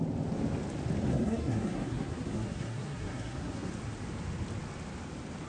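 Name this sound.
thunder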